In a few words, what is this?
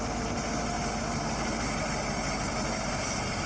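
truck engine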